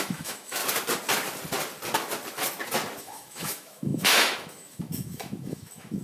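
Plastic tarp crackling and crinkling under a horse's hooves as it walks across it, with one loud rustle just after four seconds. Softer low thuds of hooves in sand follow.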